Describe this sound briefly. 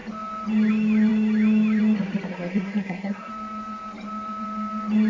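Stepper motors of a desktop CNC router driving its axes through a dry run of the toolpath, with no end mill cutting.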